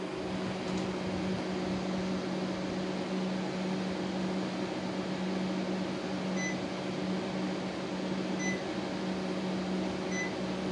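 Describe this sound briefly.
Panasonic CS-YN9TKJ split air conditioner indoor unit running with a steady hum and rushing air.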